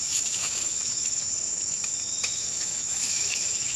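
Insects trilling steadily at a high pitch, a continuous chorus, with three or four brief clicks over it.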